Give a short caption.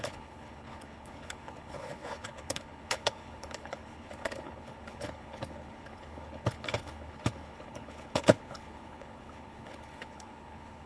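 Plastic building-brick model and track pieces being handled: scattered light clicks and taps of plastic parts, with a few short rustles.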